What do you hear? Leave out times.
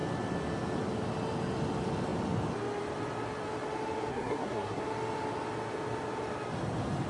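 Steady in-flight noise of a jet aircraft: a constant rush of air and engine drone.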